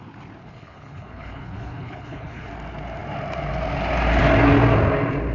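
A truck driving past on the road, its engine rumble and tyre noise growing steadily louder to a peak about four and a half seconds in, then easing slightly.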